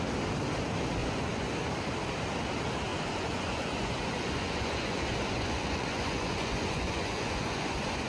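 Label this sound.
ocean waves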